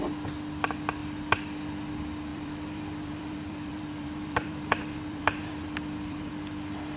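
A steady hum with a handful of sharp, isolated clicks: a brief rustle at the start, three clicks about half a second in, and four more shortly after the middle.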